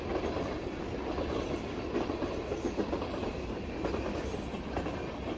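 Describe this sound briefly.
Empty tank cars rolling past on steel wheels, clicking over the rail joints.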